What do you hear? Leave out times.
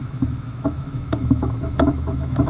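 Wind and road noise on a microphone mounted on a bass boat towed on its trailer behind a pickup truck: a steady low rumble with wind rush.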